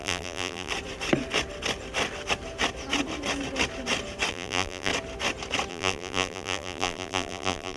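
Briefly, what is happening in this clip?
Ash gourd being grated on a stainless steel hand grater.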